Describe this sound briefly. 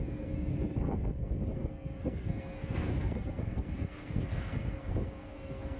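Wind buffeting the microphone over the rush of a ship's churning wake and the low rumble of the vessel under way, with a steady mechanical hum that drops out and returns.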